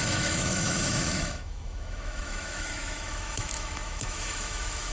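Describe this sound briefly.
Hooded cobra hissing in long exhalations.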